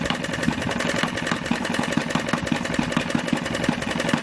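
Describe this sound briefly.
Retrol 16cc single-cylinder model diesel stationary engine with mechanical injection, running on diesel with a fast, steady knocking beat.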